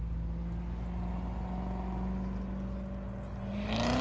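Corvette's V8 engine accelerating away: a steady engine note that rises in pitch and swells loud near the end, then breaks off suddenly.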